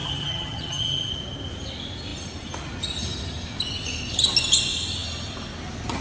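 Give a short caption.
Tennis rally in a large echoing indoor hall.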